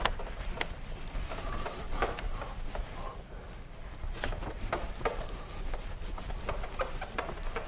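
Whiteboard duster wiping a whiteboard: an irregular run of short scuffs and rubbing strokes.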